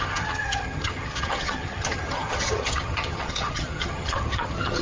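A 25-day-old Shih Tzu puppy eating raw meat from fingers: irregular wet smacking and clicking of its mouth, several a second, with two louder smacks a little past four seconds in.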